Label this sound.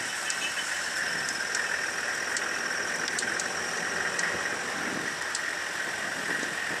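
safari vehicle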